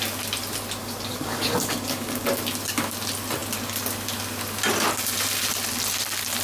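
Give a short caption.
Chicken pieces sizzling and crackling in hot oil in a frying pan, with a few sharper knocks as pieces are lifted out of the pan, over a steady low hum.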